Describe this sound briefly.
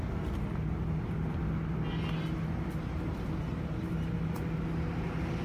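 Steady low rumble with a constant droning hum, like a running engine or motor traffic, with a few faint clicks over it.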